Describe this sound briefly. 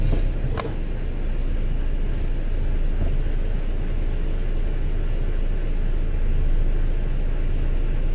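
Truck engine running steadily, heard from inside the cab.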